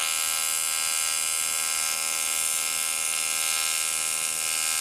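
AC TIG welding arc on aluminium from a Topgun 215E AC/DC welder: a steady buzz with hiss that starts abruptly as the arc strikes.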